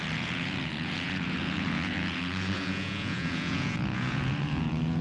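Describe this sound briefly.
Motocross motorcycle engines running at a steady, low throttle, making a continuous engine drone with no clear revs.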